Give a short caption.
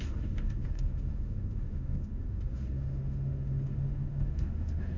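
Steady low rumble of a car driving on a concrete road, heard from inside the cabin.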